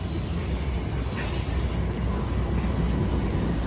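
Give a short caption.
Freight train of covered hopper cars rolling past, with a steady low rumble and occasional wheel clicks over the rail joints. The train ends with the rear distributed-power locomotive, a GE Dash 9 diesel, passing under power.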